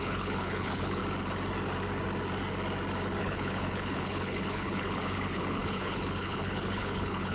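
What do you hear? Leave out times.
Farm tractor engine running steadily under load while pulling a hay rake, heard up close from the operator's seat: a loud, even drone that holds the same speed throughout.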